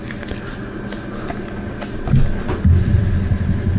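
Trading cards handled on a tabletop: faint rustles and light clicks, then two dull thumps half a second apart a little past the middle as cards are set down, followed by low handling rumble.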